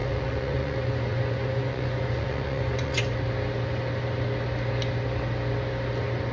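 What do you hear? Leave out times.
Steady hum of a kitchen appliance's fan motor, with a couple of faint clicks.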